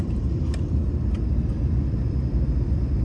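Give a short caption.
Cabin noise of a jet airliner touching down and rolling out on the runway with its spoilers up.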